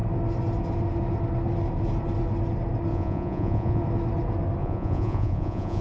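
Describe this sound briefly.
John Deere 550K crawler dozer at work: its diesel engine runs steadily at a constant pitch, with light, irregular clicking over it.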